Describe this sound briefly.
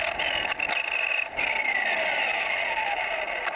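Onboard sound of an RC car's motor and drivetrain whining over steady road noise from the tyres.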